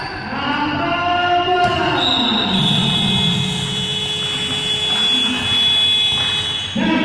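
Voices calling out in an echoing sports hall during a basketball game. About one and a half seconds in, a steady high-pitched buzzer tone starts and holds for roughly four and a half seconds before cutting off.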